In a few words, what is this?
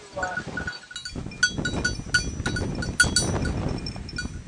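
dog bell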